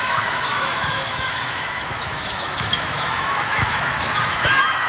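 Volleyball tournament hall ambience: balls thumping and bouncing on the many surrounding courts, over a steady hubbub of voices, in a large hall.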